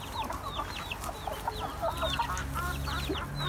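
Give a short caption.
A flock of domestic hens clucking softly as they peck and feed on fresh greens.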